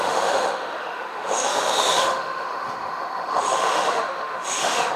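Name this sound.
RC loader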